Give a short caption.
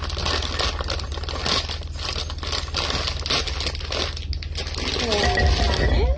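A plastic food bag crinkling and rustling as it is torn open and meatballs are emptied from it into a slow cooker's crock.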